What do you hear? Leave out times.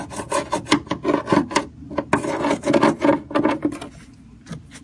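Dirt and rotted plywood being scraped and peeled away from a boat hull. It is a run of short, rasping scrape strokes.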